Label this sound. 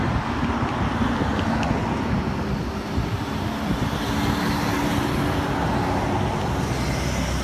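motorcade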